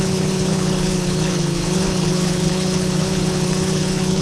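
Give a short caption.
An FPV drone's electric motors and propellers, heard from on board as a loud, steady buzzing hum.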